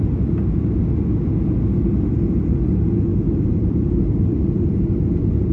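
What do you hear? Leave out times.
Steady, deep rumble of a Boeing 737-800's CFM56 jet engines and airflow heard inside the passenger cabin, even throughout with no changes.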